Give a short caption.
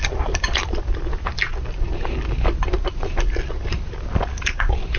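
Close-miked eating of oden (fish cake, daikon and tofu simmered in broth).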